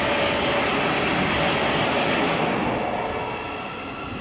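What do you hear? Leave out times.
A train running through a station. A steady high whine of several tones comes first.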